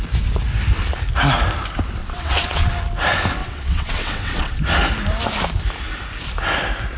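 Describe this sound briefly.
Footsteps crunching along a dry, leaf-strewn dirt and sandstone trail, with wind rumbling on the microphone and snatches of indistinct voices.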